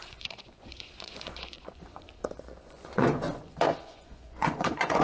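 A plastic hard case being handled and set down on a wooden tabletop: soft shuffling and rustle, then two sharp knocks about two and a half seconds in and a quick cluster of knocks and clicks near the end.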